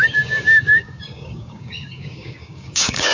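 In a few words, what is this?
whistle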